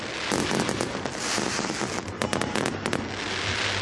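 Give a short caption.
Fireworks display: aerial shells bursting and crackling in a dense, unbroken barrage of bangs.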